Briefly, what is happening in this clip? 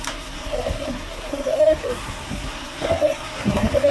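A dove cooing.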